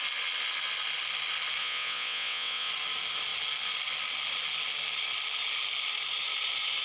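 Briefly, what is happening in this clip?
Black & Decker 820 W angle grinder cutting through a hard stone slab: a steady, high grinding whine under load.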